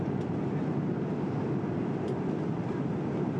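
Steady cabin noise of an Airbus A330-300 airliner in flight, a constant rumble of engines and airflow, with two faint clicks, one about two seconds in and one near the end.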